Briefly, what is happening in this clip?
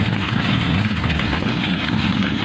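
Light rain falling steadily: an even hiss dotted with small drop ticks, over a steady low rumble.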